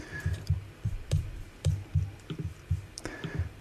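Soft, irregular clicking of a computer keyboard and mouse, a few clicks a second.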